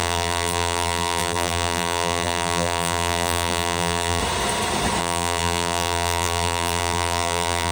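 Steady hiss of water from a garden hose running over the roof around a turbine vent, muffled as heard from the attic underneath during a hose leak test.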